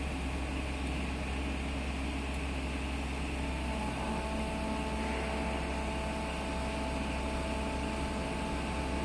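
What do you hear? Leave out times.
LS-500 telescopic-boom laser screed running steadily as it levels concrete: a low machine hum.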